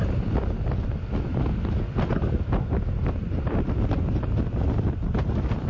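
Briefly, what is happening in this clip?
Wind buffeting the microphone over a steady low rumble from a Yamaha NMax scooter on the move.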